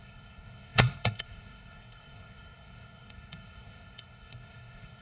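A sharp click about a second in, followed quickly by two lighter clicks, then a few faint ticks: metal soldering tools and pliers knocking against a small power-supply circuit board while an output capacitor is desoldered.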